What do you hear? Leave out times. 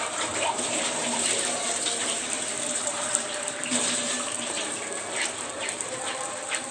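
Wooden spatula stirring and scraping a thin, wet mix of chhana, jaggery and condensed milk around a pan on the stove: a steady wet, splashy churning with small clicks from the spatula.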